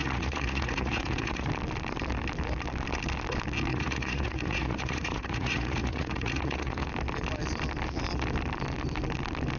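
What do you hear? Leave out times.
Steady rumble of a handcycle rolling along an asphalt road, with wind buffeting the microphone and constant small rattles and clicks from the moving frame.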